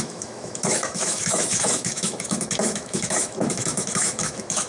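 A metal fork stirring a wet mash of bananas and melted butter in a stainless steel mixing bowl, with irregular clinks and scrapes of fork on bowl.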